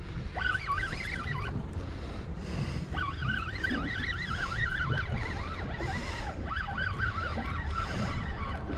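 Spinning reel being cranked to bring in a hooked fish, its gears giving a wavering whine that rises and falls in pitch, pausing briefly about one and a half seconds in, over steady low wind and water noise.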